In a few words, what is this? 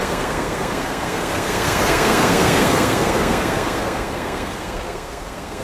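ocean waves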